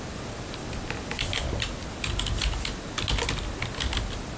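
Computer keyboard keys clicking in quick, irregular succession as a web address is typed, starting about a second in.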